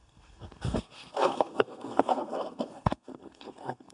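Handling noise from the camera being picked up, moved and set down on a surface: a low thump, rustling and scuffing, and a sharp knock about two and a half seconds in, followed by lighter clicks.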